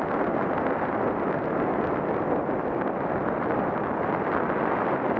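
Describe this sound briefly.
Steady wind rushing over the microphone of a Contour ROAM2 action camera, the airflow of a paraglider flight.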